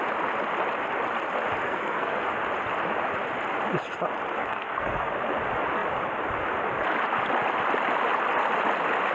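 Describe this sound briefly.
Shallow mountain stream rushing over stones.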